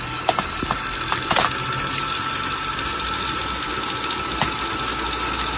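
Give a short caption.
Yamaha KX-200 cassette deck's tape transport mechanism running: a faint steady whine and low hum with occasional light clicks.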